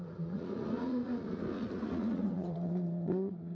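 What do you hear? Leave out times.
Honda Civic Type R rally car driven hard on a gravel stage.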